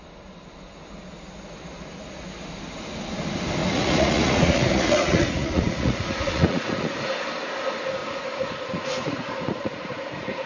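Class 66 diesel-electric locomotive passing close by, its EMD two-stroke V12 engine and wheels building to a peak about four seconds in, with wheels knocking over the rail joints as it goes past. Then a steadier, quieter engine note and rail noise, with a short high hiss about nine seconds in.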